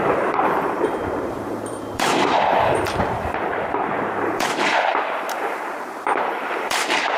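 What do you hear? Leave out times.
Handgun fired at an outdoor range.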